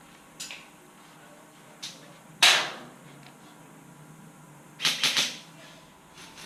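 Airsoft gunfire: one sharp shot about two and a half seconds in, then a quick burst of three shots about two seconds later, with a few fainter shots around them.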